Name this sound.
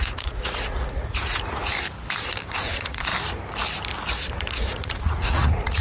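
spray can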